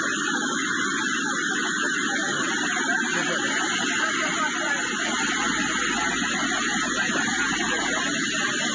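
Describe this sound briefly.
Steady, loud roar of a muddy flash-flood torrent rushing past.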